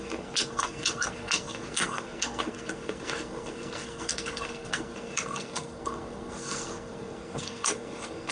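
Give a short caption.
Close-up eating sounds of a person chewing spicy cold noodles (bibim naengmyeon): a steady run of small wet mouth clicks and smacks.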